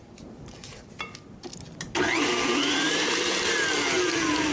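A spatula scrapes and clicks against a glass mixing bowl. About two seconds in, a tilt-head stand mixer's motor switches on and runs loudly, beating the creamed butter, sugar and egg batter, with a whine that climbs as it starts and then slowly falls.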